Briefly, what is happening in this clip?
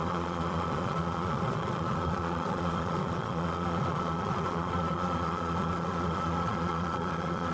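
A 12-volt high-speed blower running steadily, forcing air into a used-oil stove's nozzle burner: an even rushing noise with a thin, steady high whine.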